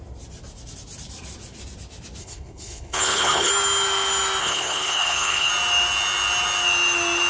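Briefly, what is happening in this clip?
A few light clicks and handling of metal bike parts.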